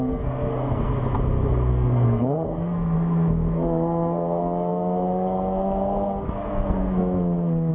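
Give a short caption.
Hyundai Elantra (Avante AD) 1.6 gasoline four-cylinder engine heard through a JSR custom dual exhaust, running at high revs.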